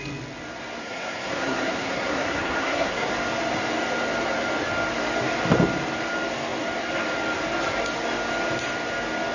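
Steady whirring of a motor-driven appliance with a thin high hum, like a dryer or fan running in a grooming room. A thump comes about six seconds in, and two short sharp clicks near the end as scissors trim the fur at a cat's paw.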